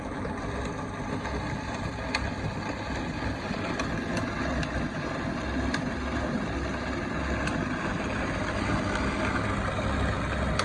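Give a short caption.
Zelmer Next jug blender motor running steadily, blending milk with frozen cherries, strawberries and apple. A few sharp clicks come now and then, which the cook thinks may be a cherry pit in the mix.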